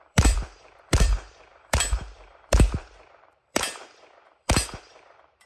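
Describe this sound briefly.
Masterpiece Arms MAC-10 in .45 ACP, built as a very short rifle, firing eight single shots at a steady pace, each report ringing out briefly.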